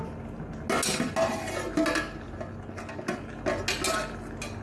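Metal clanking of a steel spoon and a metal pot lid as the lid is lifted off a large cooking pot. Several sharp clanks with a brief ring, the loudest about a second in.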